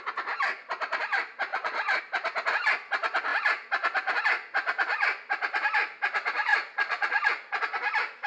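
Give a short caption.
Chachalaca (guacharaca) calling.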